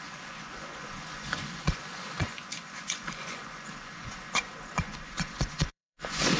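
About eight sharp, irregular chopping knocks over some four seconds. The sound then breaks off abruptly and gives way to a rustling, crunching noise near the end.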